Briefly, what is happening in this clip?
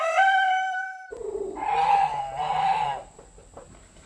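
Domestic geese honking.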